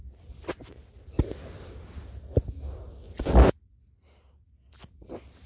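Blankets rustling and a phone being handled close to its microphone while it is held under the covers, with several sharp knocks and a louder bump about three and a half seconds in, after which it goes almost quiet for about a second.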